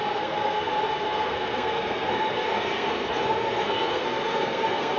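Incheon Subway Line 1 electric train running slowly over the tracks. It makes a steady rumble and hiss with a single high tone held throughout, rising slightly in pitch.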